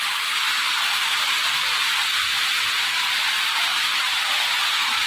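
Steady, even hiss with no change in level.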